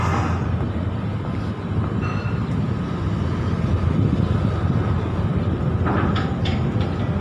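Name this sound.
reversing alarm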